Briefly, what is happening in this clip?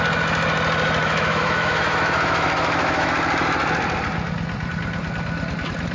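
Single-cylinder diesel engine of a Kubota walking tractor chugging steadily while it plows wet soil, with a steady high-pitched whine.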